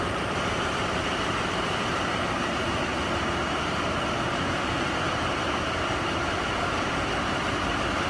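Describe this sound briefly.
Caterpillar diesel machinery in a tugboat engine room running with a loud, steady drone that does not change, heard from inside the enclosed engine room.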